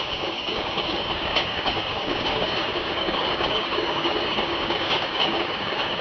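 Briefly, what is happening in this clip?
Burmese metre-gauge passenger train running along the line, heard from an open carriage window: a steady rattling rumble with scattered sharp clicks.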